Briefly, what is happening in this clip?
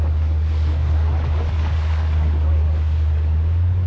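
Powerboat engine running under a steady rush of wind on the microphone and water along the hull.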